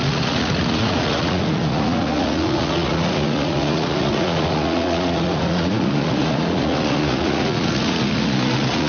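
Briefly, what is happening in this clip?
Several demolition-derby pickup truck engines revving hard at once, their pitches rising and falling and overlapping.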